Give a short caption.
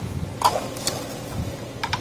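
Circuit board being fitted by hand into a plastic electric fence energizer housing: irregular light clicks and taps of board and plastic parts.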